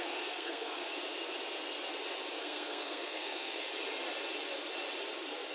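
Steady hiss of open-air background noise, with faint distant voices.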